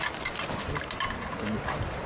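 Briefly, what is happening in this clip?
Large long-haired dog eating from a metal plate on the ground.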